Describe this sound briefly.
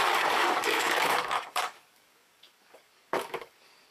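Hand tools and steel parts clinking and clanking as work goes on at a garden tractor's rear axle.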